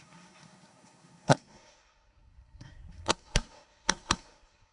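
Pistol shots: a single shot about one and a half seconds in, then two quick pairs of shots (doubles) about three and four seconds in.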